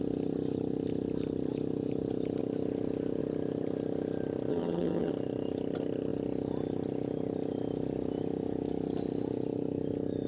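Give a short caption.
Seawater trickling and lapping against shoreline rocks over a steady low hum.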